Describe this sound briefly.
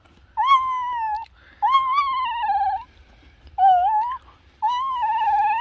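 Newborn Doberman puppies crying.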